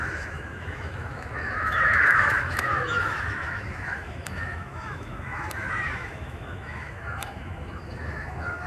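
Crows cawing several times, the loudest about two seconds in, with a few faint sharp clicks between the calls.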